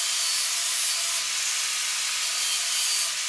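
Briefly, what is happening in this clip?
Angle grinder with a flap disc grinding a steel bar held in a vise.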